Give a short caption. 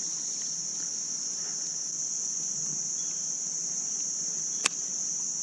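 A steady, high-pitched drone of insects.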